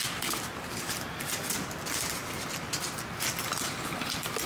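Romex cable's plastic jacket being cut and pulled off with a utility knife at a plastic electrical box: irregular small clicks, scrapes and crinkles of the sheathing and wire.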